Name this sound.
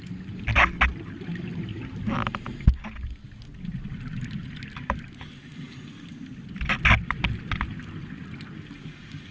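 scuba bubbles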